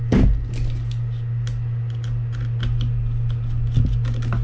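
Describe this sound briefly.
Small screws being backed out of a Daiwa Sealine SL250H reel's side plate with a mini screwdriver and set down: many light metal clicks and ticks.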